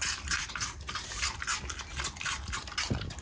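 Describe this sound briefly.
Miniature schnauzer puppy chewing a piece of apple: a long run of crisp, quick crunches.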